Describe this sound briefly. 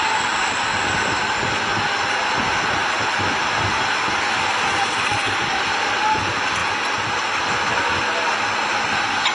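Steady heavy-vehicle noise from a slow-moving heavy-haulage truck and multi-axle modular trailer.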